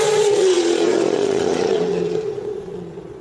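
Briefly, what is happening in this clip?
Twin-turbo Lamborghini Gallardo passing at high speed: its engine note climbs slightly.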